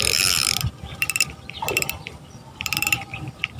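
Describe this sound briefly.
Spinning reel being cranked in short spurts.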